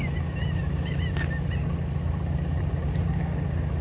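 A steady low drone, with a few short high chirping calls in the first second and a half and a single sharp click just after.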